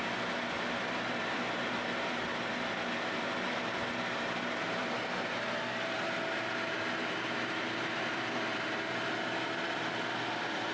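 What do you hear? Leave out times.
Fans running steadily in a grow tent: a constant whir with a hum of several steady tones underneath.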